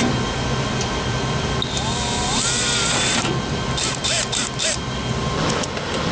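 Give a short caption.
Steady hum of rack equipment fans and air conditioning.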